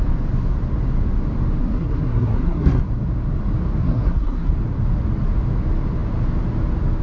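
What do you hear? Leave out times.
Maruti Suzuki Swift Dzire driving on the road: a steady low rumble of engine and tyre noise.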